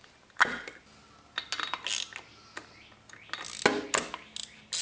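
A spark plug cap pulled off a Yamaha XT225's cylinder head with a sharp snap just over half a second in. This is followed by quick metallic clicks and rattles from a socket wrench fitted to the spark plug and worked to loosen it.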